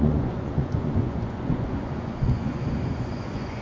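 A steady rushing hiss, as of rain, with irregular low rumbling underneath.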